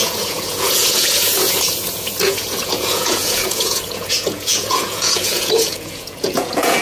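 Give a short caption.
Metal ladle stirring chicken pieces through thick, wet gravy in a stainless steel pot, with a wet slushing sound and repeated scrapes and clinks of metal on metal.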